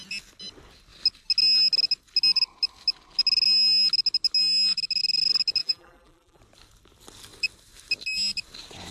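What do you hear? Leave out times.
Metal detector pinpointer buzzing in loud, stuttering on-off bursts as it is probed into the dig hole, alerting on a buried metal target, with soft scrapes and rustles of soil and leaves around it.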